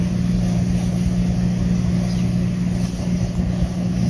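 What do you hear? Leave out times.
Distant Union Pacific diesel locomotives approaching slowly, their engines making a steady low drone, with wind rumbling on the microphone.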